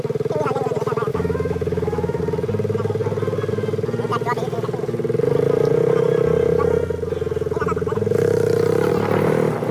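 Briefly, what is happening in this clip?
Motorcycle engine running with a steady drone that swells louder a couple of times, with voices in the street.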